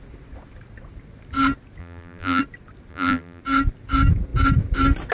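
Short buzzing pulses from a backpack electrofishing unit, about seven of them, each on the same steady pitch and coming closer and closer together. Near the end there is loud sloshing and splashing of water as the wader drives the probe poles into the creek.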